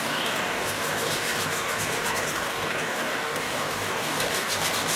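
Rice cooking in oil in a frying pan, a steady sizzle with fine crackling.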